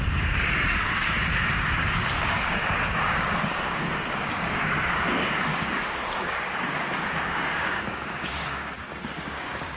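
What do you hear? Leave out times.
Wind buffeting the microphone of a camera riding down a ski slope, with the hiss of sliding over packed snow that swells and fades as the rider turns.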